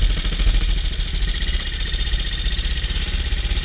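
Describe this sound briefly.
BSA C15 Star 250 cc single-cylinder four-stroke motorcycle engine running steadily at low road speed, with wind rumbling on the microphone.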